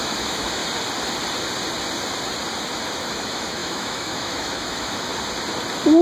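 A steady hiss of background noise. Near the end a toddler's voice starts suddenly and loudly, rising in pitch and then held as a long whine.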